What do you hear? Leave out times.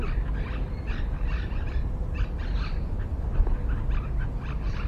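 Wild birds chirping and calling in many quick, short notes, over a steady low rumble.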